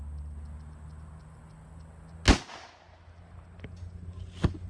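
A single shot from a J.P. Sauer & Sohn .357 revolver firing a CCI #9 shotshell, about halfway through. A few fainter sharp knocks follow near the end.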